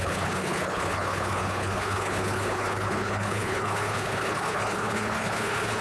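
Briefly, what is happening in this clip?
First-generation Dodge Ram's 5.9 L Cummins 12-valve inline-six turbo diesel, with its injection pump turned up, running on a chassis dyno.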